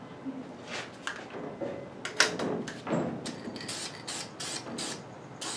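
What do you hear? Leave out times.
A few sharp metal clicks and knocks from tool work on the engine.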